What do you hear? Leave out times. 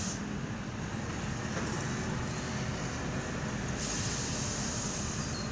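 Driverless rubber-tyred Paris Métro line 1 train in the station, giving a steady low rumble.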